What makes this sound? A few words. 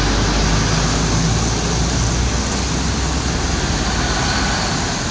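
bus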